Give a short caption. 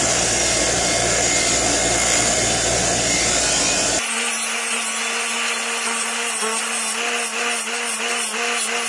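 Bench grinder's wire wheel running with a steel outboard drive shaft held against it, scrubbing carbon and rust deposits off the shaft.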